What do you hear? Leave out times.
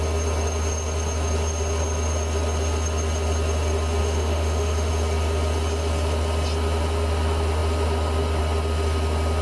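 Small metal-working lathe switched on with a click.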